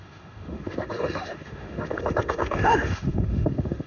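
Dromedary camel growling with a rough, gurgling rumble as a rider climbs onto it while it kneels, rising to a louder bellow about three seconds in.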